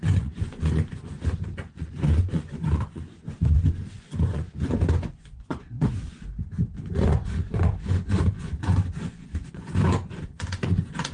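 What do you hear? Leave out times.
Scissors cutting cardboard and a cardboard shipping box being trimmed, folded and handled: many short snips, clicks and scrapes over a low, uneven rumble.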